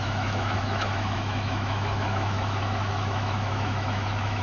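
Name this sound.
truck engine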